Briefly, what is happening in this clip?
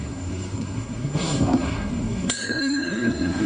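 Hankai tram pulling away.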